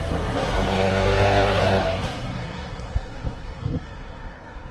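A motor vehicle passing close by: its engine swells to a peak about one and a half seconds in and fades away by about two seconds in. Steady street noise runs underneath.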